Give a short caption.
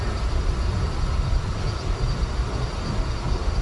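Steady low rumble of an underground subway station.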